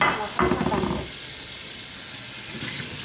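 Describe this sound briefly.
Kitchen faucet running steadily into a stainless-steel sink.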